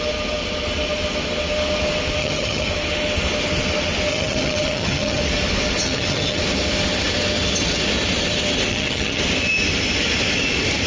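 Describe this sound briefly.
Freight train of tank wagons, hauled by an E186 electric locomotive, rolling past over points: a steady rumble of wheels on rail that grows louder.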